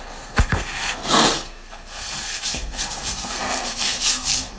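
Two sharp knocks as a phone is handled and set down, then a run of soft, repeated rubbing: hands rubbing over bare skin.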